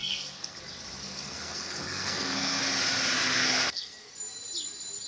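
A motor vehicle's engine running and growing steadily louder, then cut off suddenly about four seconds in; birds chirp briefly after it.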